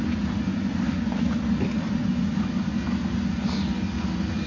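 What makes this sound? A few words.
rumble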